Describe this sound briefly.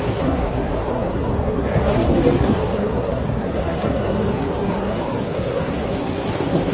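Ocean surf washing and breaking, with wind on the microphone.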